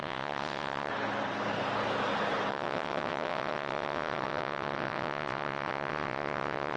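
Motorboat passing across the lake, its engine and hull noise swelling to the loudest about halfway through and then slowly fading.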